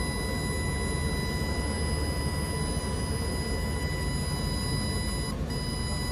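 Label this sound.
helicopter warning horn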